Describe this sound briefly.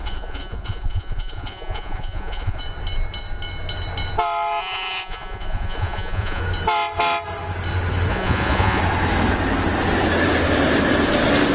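Diesel-hauled freight train running past, its horn sounded in several blasts: a short one.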